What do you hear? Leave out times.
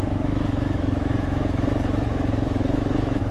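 Adventure motorcycle engine running under way on a dirt track, heard from the rider's own bike.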